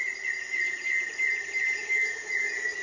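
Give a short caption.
Forest ambience.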